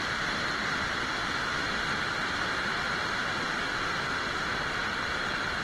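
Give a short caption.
Water rushing steadily over river cascades and rapids, an even hiss with no breaks.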